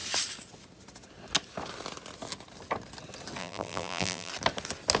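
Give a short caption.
Pages of an old paper scorebook rustling and crinkling as they are handled and turned, with many small scattered clicks and scrapes.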